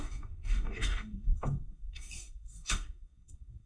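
Handling noises at a desk: a handful of sharp clicks, with a brief rustle a little after two seconds.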